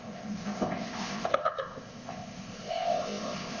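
Bathroom faucet running steadily into the sink, with short bits of voice about one and a half seconds in and again near the end.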